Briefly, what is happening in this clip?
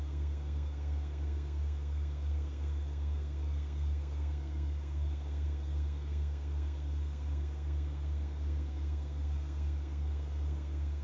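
Diesel locomotive engine idling with the train at a standstill.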